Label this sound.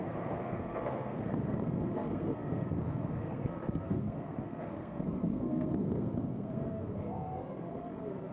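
fireworks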